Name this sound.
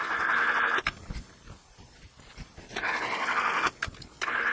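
lathe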